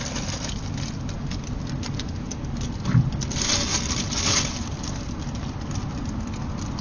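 Crinkling rustles and small clicks from a gloved hand handling the suspension parts, with louder rustles about three and four seconds in.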